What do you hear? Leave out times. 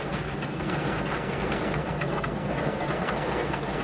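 Small aircraft rolling fast across a grass airfield: a steady rush of wind and the rumble of the wheel over the turf, seen from the cockpit.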